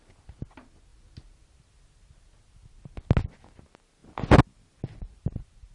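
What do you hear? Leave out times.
Handling noise from a handheld camera being moved about.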